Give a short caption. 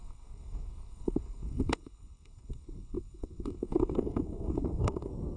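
Bike rolling fast over a bumpy dirt forest trail: a steady low rumble from the tyres.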